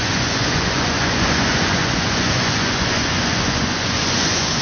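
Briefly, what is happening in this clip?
Heavy storm surf breaking and churning over a rocky shore: a loud, steady roar of whitewater with no separate crashes standing out.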